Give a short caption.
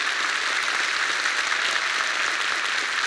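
A large hall audience applauding steadily, a dense even clapping.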